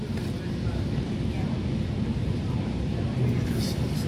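Steady low rumble of a Class 345 Aventra electric train standing at an underground platform with its equipment running, just before it pulls away.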